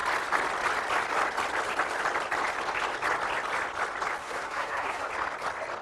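An audience applauding with dense, steady clapping that dies away near the end.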